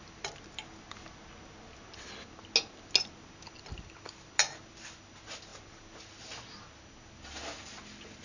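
Metal fork scraping and clinking against a plate while scooping up rice and beans. There are light scattered taps, with three sharper clinks about two and a half, three and four and a half seconds in.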